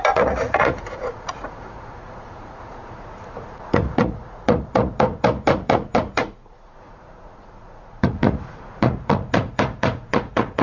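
Slater's hammer nailing a roofing slate down: a brief clatter of slate being set in place near the start, then two runs of quick, sharp hammer strikes, about four a second, of roughly ten and twelve blows.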